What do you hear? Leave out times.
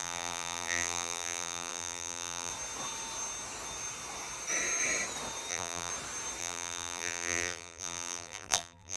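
Dyson cordless stick vacuum with a grooming brush attachment running on a dog's coat, a steady high whine whose pitch wavers now and then. The motor cuts out briefly a few times.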